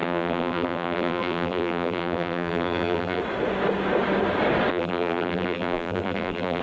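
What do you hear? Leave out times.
Commuter train running along the track, heard from inside the carriage.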